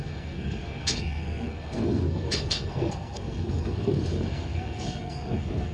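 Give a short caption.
Passenger train running at speed, heard from inside the carriage.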